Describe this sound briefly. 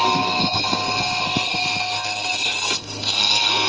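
Bowl gouge cutting the inside of a spinning madrone-and-epoxy-resin bowl on a wood lathe: a continuous scraping hiss, with steady high tones, that breaks off briefly several times as the tool is lifted from the work.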